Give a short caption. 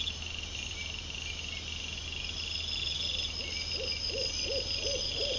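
Night insects chirping in regularly repeating pulses.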